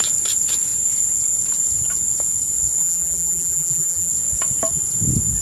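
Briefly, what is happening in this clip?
Steady high-pitched drone of insects.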